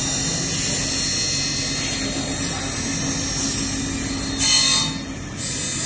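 Large grinding wheel of a Weijing casting fettling machine running with a steady hum and thin high whine, with two short hissing bursts of grinding near the end as the wheel works the edge of a cast grating.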